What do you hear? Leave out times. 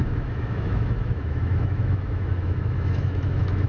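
Steady low engine and road rumble of a car, heard from inside the cabin.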